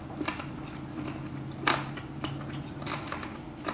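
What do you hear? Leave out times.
Close-miked chewing of a rice ball with crunchy pork cartilage (odolppyeo), with irregular crunches and clicks as the cartilage is bitten through, and some plastic-glove crinkling. A faint steady hum lies underneath.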